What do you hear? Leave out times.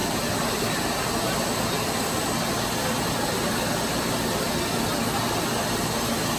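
Zipper profile extrusion line running: a steady, even machine noise of motors and drives.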